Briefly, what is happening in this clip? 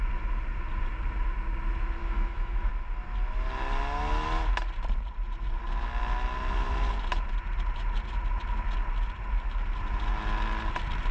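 2016 Ford Focus RS's turbocharged 2.3-litre four-cylinder pulling away and accelerating through the gears, its pitch rising again and again with each gear. It is heard from outside the body near the rear wheel, under heavy wind and road rumble.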